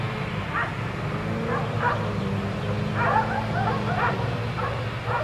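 Dogs barking repeatedly in short, irregular barks, some overlapping, over a steady low hum.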